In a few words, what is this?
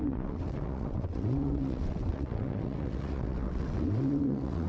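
jet ski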